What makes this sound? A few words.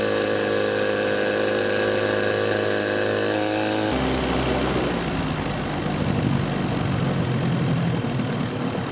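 outboard motor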